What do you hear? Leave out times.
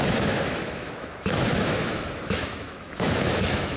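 A consumer compound firework battery of 20 and 25 mm shots firing shot after shot.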